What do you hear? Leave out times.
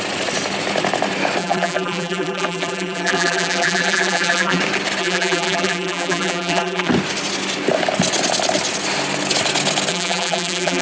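A cloth rubbing and buffing the leather of a White's Semi Dress boot, a soft scrubbing that comes and goes with the strokes.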